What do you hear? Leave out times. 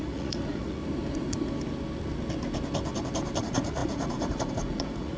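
A small metal jewelry piece rubbed against a black touchstone: faint, quick scratching strokes, made to leave metal streaks for an acid test for silver.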